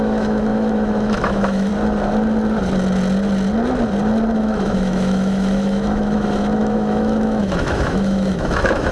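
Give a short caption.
Volvo 940 rally car's engine heard from inside the cabin, running hard and pulling through the gears on a gravel stage.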